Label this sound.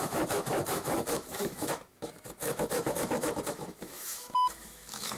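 knife on cardboard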